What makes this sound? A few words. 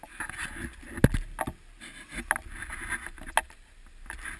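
wind noise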